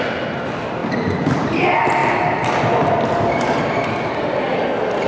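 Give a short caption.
Badminton rackets hitting a shuttlecock in a rally, sharp repeated hits echoing in a large sports hall, over continuous indistinct chatter of many voices.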